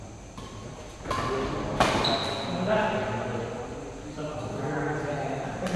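Badminton racket strikes on a shuttlecock during a rally, sharp single hits, the loudest about two seconds in and another near the end, over players' voices calling out on the court.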